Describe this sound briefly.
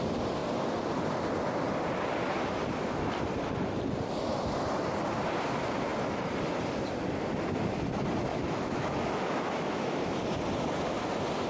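Gulf surf washing up the beach, a steady rushing that swells now and then as waves come in, with wind on the microphone.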